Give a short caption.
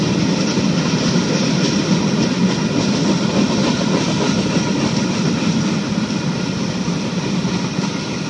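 A Union Pacific freight train's hopper cars rolling past.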